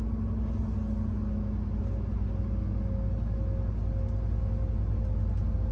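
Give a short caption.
Scania N230UD OmniCity bus's five-cylinder diesel engine running under way, heard from inside the cabin: a steady low drone with a few tones that drift slowly up and down in pitch.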